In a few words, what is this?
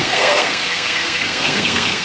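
bubble blaster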